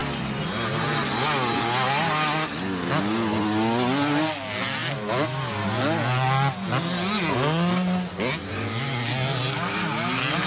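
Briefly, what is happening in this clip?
Several motocross dirt bikes' engines revving hard, their pitch climbing and dropping over and over with several engines overlapping at once.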